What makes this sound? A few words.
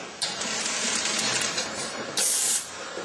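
packaging machine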